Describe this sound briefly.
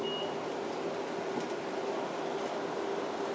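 Cabin noise of a moving public-transport vehicle.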